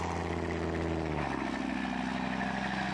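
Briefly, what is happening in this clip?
Tracked armoured vehicles, Leopard 1-based engineering and recovery vehicles among them, driving under load with their big diesel engines running loud.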